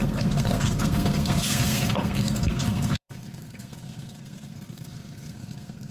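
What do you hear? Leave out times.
Thick beef rendang sauce simmering and being stirred in a stainless steel pot with a wooden spatula. There is a steady low bubbling and scraping, with a few sharp knocks of the utensils against the pot.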